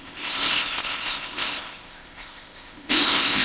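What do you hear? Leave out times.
Chicken pieces deep-frying in hot oil in a square pan, the oil bubbling and sizzling continuously.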